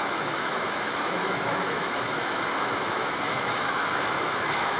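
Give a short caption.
Steady rushing and splashing of water churned by the aerator in a shrimp-fishing pond, an even noise that does not change.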